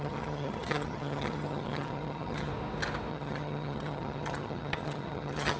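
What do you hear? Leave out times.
Metal spatulas scraping, chopping and tapping on a frozen ice-cream-roll cold plate as ice cream is mixed and spread flat. There are irregular sharp clicks and scrapes, a few louder strikes among them, over a steady hum.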